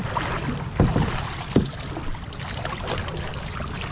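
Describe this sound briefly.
Shallow seawater splashing and sloshing as someone wades beside a wooden outrigger boat and climbs aboard, with scattered short knocks and splashes.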